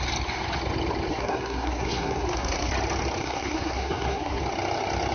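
Diesel engines of a JCB 3DX backhoe loader and a Mahindra tractor running steadily at low revs.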